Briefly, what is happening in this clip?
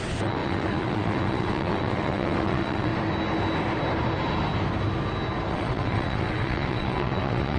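Airport apron noise dominated by a steady jet aircraft engine roar.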